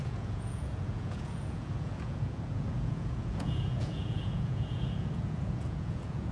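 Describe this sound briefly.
Steady low rumble of road traffic, with a few light clicks over it.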